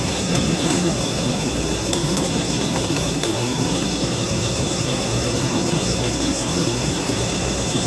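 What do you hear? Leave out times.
Steady machine noise: a constant low drone with a high whine over it, and a few faint clicks.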